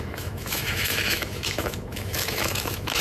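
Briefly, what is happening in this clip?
Australian polymer banknotes being handled and counted by hand: soft crinkling and flicking of the plastic notes, with a few sharper clicks.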